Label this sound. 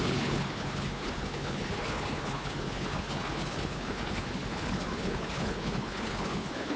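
car engine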